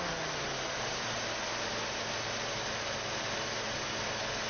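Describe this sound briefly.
Carbureted Jeep CJ7 engine idling.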